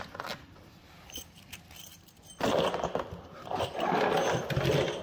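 Loose metal screws and lock parts clinking and scraping on a work surface as they are handled and cleared away. A few light clicks at first, then a louder stretch of rustling and clatter that lasts a few seconds.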